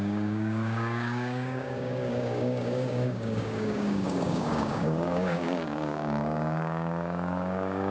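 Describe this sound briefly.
Race car engines on a dirt course, revving up and down over and over, their pitch climbing as they accelerate and dropping off again several times.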